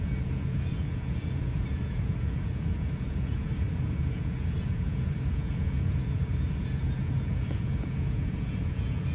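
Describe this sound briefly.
Steady low rumble inside the cabin of an Airbus A350-900 taxiing, with a faint steady hum from its Rolls-Royce Trent XWB engines at taxi power.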